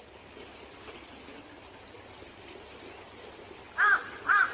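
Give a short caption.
A small valley stream trickling steadily.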